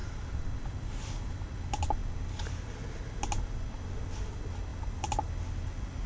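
Computer keyboard keys clicking slowly, four sharp double clicks spaced one to two seconds apart, over a faint low hum.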